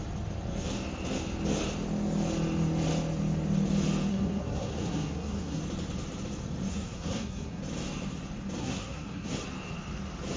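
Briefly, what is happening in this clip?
Yamaha RX King two-stroke single-cylinder motorcycle engine running.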